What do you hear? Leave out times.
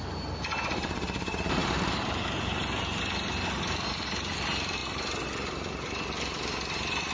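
MW200 crawler water well drilling rig drilling with its down-the-hole air hammer: a fast, steady, rattling hammering over the running engine.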